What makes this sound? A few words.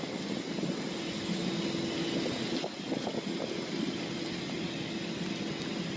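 boat engine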